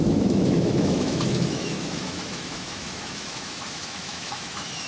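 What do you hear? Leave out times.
Steady rain falling during a thunderstorm.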